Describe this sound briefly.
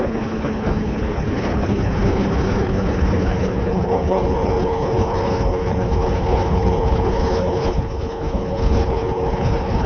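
Yamaha R6's inline-four engine heard from the rider's seat over steady wind rush, cruising with the revs easing off.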